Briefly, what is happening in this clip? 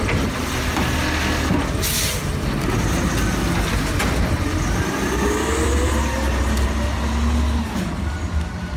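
Autocar garbage truck's engine running while its New Way Sidewinder automated side arm picks up and dumps trash carts.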